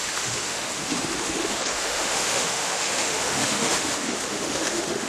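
Small sea waves lapping and washing against porous coral rocks at the shoreline: a steady watery wash with no single standout splash.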